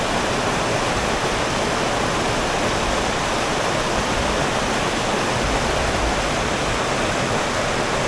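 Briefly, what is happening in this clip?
Spring-fed mountain stream rushing and splashing over small cascades: a steady, unbroken rush of water.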